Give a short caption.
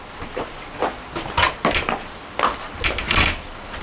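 Clicks, knocks and rattles of a front door's handle and latch being tried on a locked door, in a quick irregular run.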